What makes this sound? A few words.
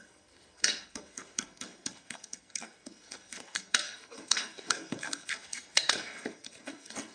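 spoon stirring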